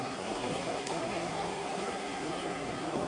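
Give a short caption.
Steady road-traffic noise heard while riding along a busy road.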